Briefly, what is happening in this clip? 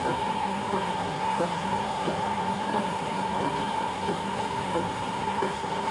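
Chinese diesel heater running.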